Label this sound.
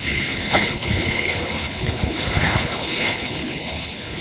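outdoor ambience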